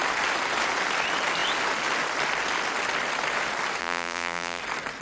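A concert audience applauding steadily, with a brief rising whistle from the crowd about a second in. The clapping eases slightly near the end.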